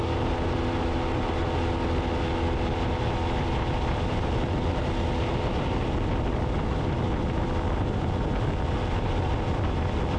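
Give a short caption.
Yamaha 25 hp four-stroke outboard running steadily at speed under way, with the rush of water from the wake and wind on the microphone.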